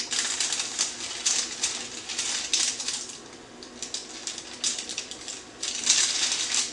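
Irregular clicking, tapping and scraping of a utensil against a mixing bowl as brownie mix is worked, with a busier run of clicks about five and a half seconds in. A faint steady hum lies underneath.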